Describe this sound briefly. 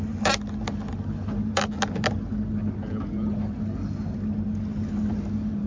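Boat motor running steadily at idle, a low even hum, with a few sharp clicks or knocks on top.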